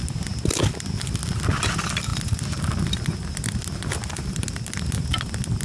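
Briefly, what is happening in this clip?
Wood campfire crackling.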